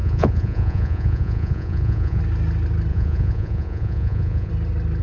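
Narrowboat engine idling steadily with a low, even throb, and a single sharp knock about half a second in.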